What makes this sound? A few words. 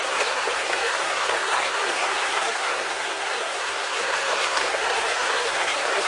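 rapids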